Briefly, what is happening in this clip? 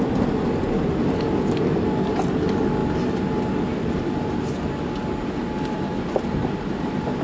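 Cabin noise of a Boeing 787-8 airliner rolling out on the runway after touchdown.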